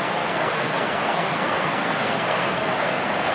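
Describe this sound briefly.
Rapids of a mountain river in spate, swollen by heavy rain, rushing over rocks.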